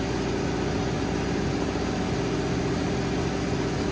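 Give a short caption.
Cummins NTA-855-G2 diesel engine of a 300 kW generator set running steadily at its 1800 rpm governed speed. It is a 14-litre turbocharged inline six, and it gives an even, loud hum with a steady low drone.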